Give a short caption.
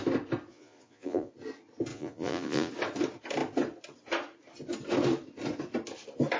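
Metal side panel of a Medion Akoya P5373 desktop tower being fitted and slid shut onto the case.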